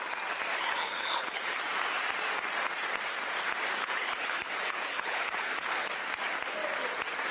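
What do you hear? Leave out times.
Audience applauding after a piece, a steady dense clapping throughout, with a few voices calling out within it.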